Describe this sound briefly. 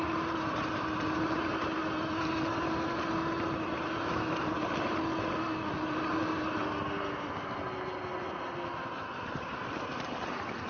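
Sur-Ron electric dirt bike under way: the electric motor gives a steady whine over the rush of knobby tyres rolling on grass and wind.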